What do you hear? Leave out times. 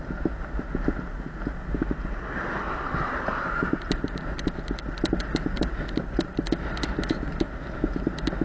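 Road and wind noise while riding along a road, with many small rattles and clicks from the ride and cars passing.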